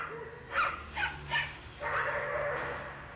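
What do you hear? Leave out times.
Dog barking in short, sharp barks.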